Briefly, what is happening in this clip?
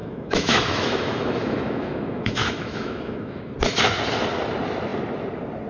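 Aerial fireworks going off in a steady sequence.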